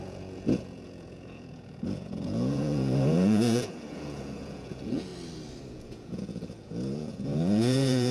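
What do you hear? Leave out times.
Enduro dirt bike engine revving in repeated bursts, the pitch climbing with each twist of the throttle and dropping back between them, with a few sharp clicks along the way.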